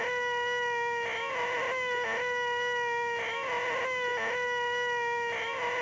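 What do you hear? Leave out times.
A man's high-pitched, held 'eeeeh' screech, the 'most annoying sound in the world', looped over and over.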